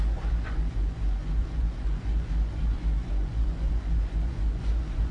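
Low throb of a ferry's engines, heard inside the ship, pulsing about four times a second.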